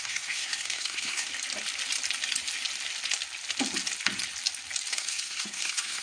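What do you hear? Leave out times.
Eggs sizzling and crackling in hot oil in a frying pan as they are stirred and broken up with a wooden spatula.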